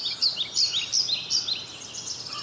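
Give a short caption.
Summer field ambience: insects chirring in a steady, fast, high trill, with birds chirping over it.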